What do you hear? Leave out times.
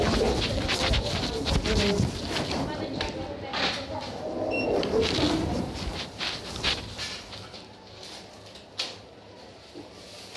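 Handling noise from a phone recording with its picture covered: dense rustling, clicks and knocks on the microphone.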